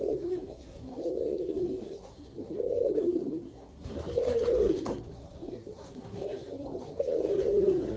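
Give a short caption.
Alföldi-Körösi tumbler pigeons cooing, one low falling phrase after another, overlapping and running on without a break.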